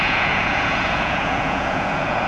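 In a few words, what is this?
aircraft engine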